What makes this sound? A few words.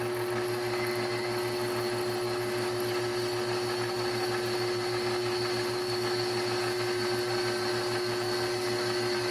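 drive motor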